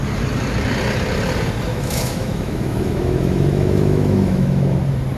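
A motor vehicle's engine passing by, a low hum that swells to its loudest about four seconds in, dips slightly in pitch, and then fades.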